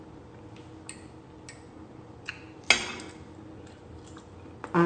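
Close-miked mouth sounds of a person eating salad with a fork: quiet chewing with a few small clicks, and one sharp wet smack about three seconds in. Near the end comes a short hummed sound that falls in pitch.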